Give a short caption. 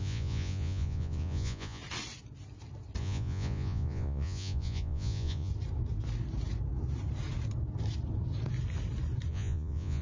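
Close-miked paper, kraft envelope and cardboard being handled: continuous rustling, crinkling and scraping with many small sharp crackles, over a steady low rumble.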